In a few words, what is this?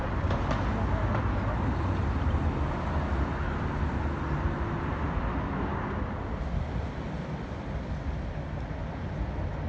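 vehicle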